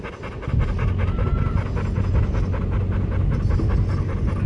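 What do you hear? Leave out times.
American pit bull terrier panting steadily with its mouth open and tongue out.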